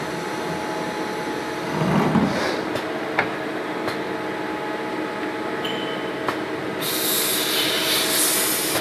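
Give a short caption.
CNC lathe and its pneumatic rod-piece auto loader running, a steady hum of several constant tones.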